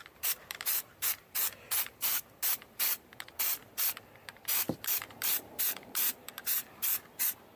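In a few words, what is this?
spray can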